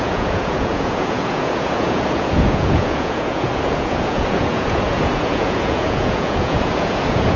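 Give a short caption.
Steady rushing of wind and surf below a sea cliff.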